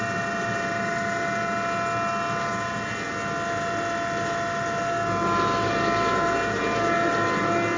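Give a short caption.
Pulverizer machine running, its electric motor and grinding chamber making a loud, steady mechanical noise with several steady whining tones.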